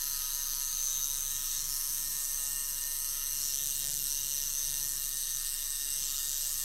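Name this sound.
tattoo machine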